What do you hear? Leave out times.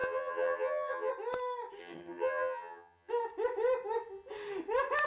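A man laughing hysterically in long runs of rapid, high-pitched 'ha' pulses.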